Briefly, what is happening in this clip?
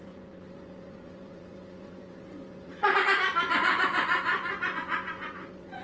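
A person laughing in two bouts.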